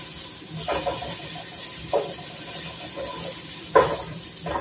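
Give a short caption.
Onions frying in oil in a pot, a steady sizzle, while a spoon stirs them, scraping and knocking against the pot at irregular moments.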